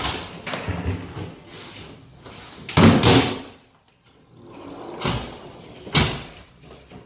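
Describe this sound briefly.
A van's heavy-duty slide-out tray running on its rails and an aluminium storage box lifted off it and set down: a series of metal clunks and thuds.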